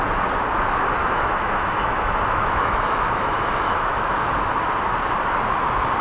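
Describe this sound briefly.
Jet engines of a twin-engine widebody airliner climbing away after takeoff.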